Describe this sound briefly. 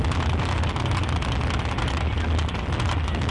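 Alcohol-injected small-block Ford V8 of a sand drag Bronco running steadily at low revs through open zoomie exhaust stacks: a loud, deep, even exhaust note with no revving.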